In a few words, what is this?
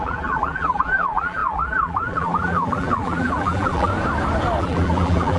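siren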